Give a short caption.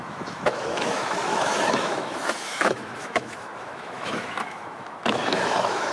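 Skateboard wheels rolling across a halfpipe ramp, the rumble swelling and fading as the skater rides up and down the walls. Several sharp clacks come from the board and trucks striking the coping.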